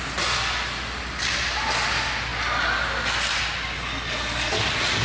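Basketball game in a large, echoing gym: irregular thuds of the ball bouncing and feet on the court, about one a second, with voices in the background.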